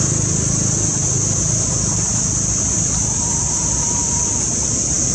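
Roadside traffic ambience: the low rumble of a passing vehicle fading away, over a steady high-pitched hiss.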